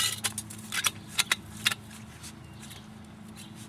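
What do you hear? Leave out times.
A shovel digging into a soil pile and tipping loads into a wheelbarrow: repeated gritty scrapes of the blade into the dirt, mixed with light metallic clinks and knocks from the shovel and its metal support bar.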